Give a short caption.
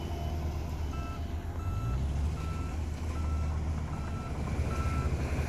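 Komatsu D31P crawler dozer's diesel engine running steadily under load.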